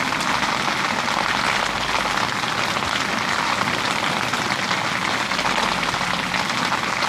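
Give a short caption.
Heavy rain falling steadily, a dense, even patter of many drops.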